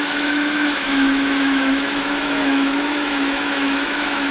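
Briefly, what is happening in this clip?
Countertop blender running on a liquid cacao drink.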